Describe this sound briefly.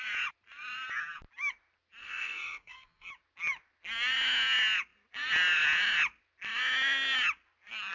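A primate screaming over and over.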